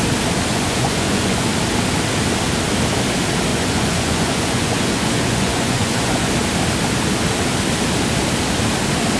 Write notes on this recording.
Fluss angeschwollen wegen starkem Regen in Selva